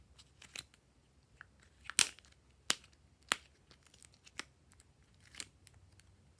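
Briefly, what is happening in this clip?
Irregular sharp plastic clicks and snaps as the compartment lids of a plastic pill organizer are opened and the box is handled.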